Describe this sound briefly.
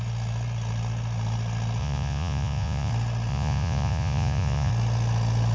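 Mahindra 575 DI tractor's four-cylinder diesel engine running steadily while pulling a disc harrow through tilled soil, growing louder as it draws near.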